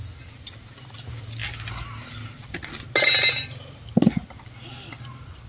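A short clinking, rattling burst about two and a half seconds in as electrical wire and small fittings are handled, with faint clicks around it, followed by a brief low voice-like sound.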